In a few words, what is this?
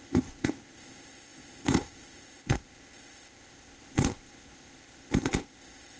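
mouse click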